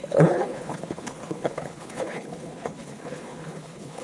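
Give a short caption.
A small hand brush scrubbing a wet, foam-covered chrome truck wheel in short strokes: irregular scratchy rubbing and light clicks and taps of the brush against the metal.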